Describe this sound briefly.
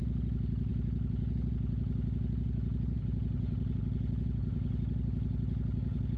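Harley-Davidson V-Rod motorcycle engine idling steadily.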